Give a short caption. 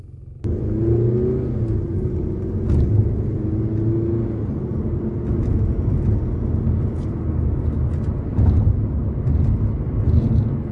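Car driving, heard from inside the cabin.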